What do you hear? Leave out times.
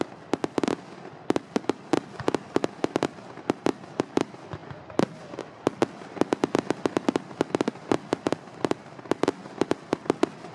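Aerial fireworks display.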